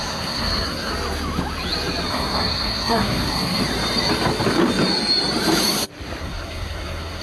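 Electric RC rock crawler's motor and gearing whining with a steady high tone as it climbs rock, with scattered knocks and scrapes of its tyres and chassis on the stone. The whine cuts off suddenly about six seconds in, giving way to a softer, steady rush of a stream.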